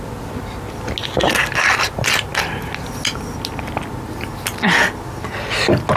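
Close-miked swallowing gulps of a drink from a small bottle, then small clicks as the bottle's cap is twisted shut. A short vocal sound comes about four and a half seconds in, with another brief mouth sound near the end.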